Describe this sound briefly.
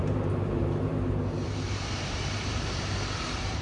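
Street traffic noise: a steady low engine hum.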